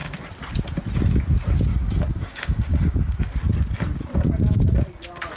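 A rubber basketball pushed and knocked around brick paving by a dog, with irregular dull thumps and scuffs of the ball and paws on the bricks.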